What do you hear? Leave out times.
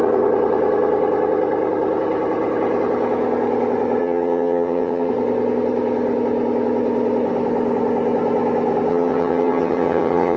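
GMC Sierra's 6.2-litre V8 cold-started through a Borla S-Type cat-back exhaust.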